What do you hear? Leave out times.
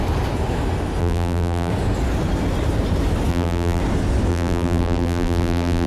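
Freight train cars rolling steadily past, wheels clicking over the rail joints.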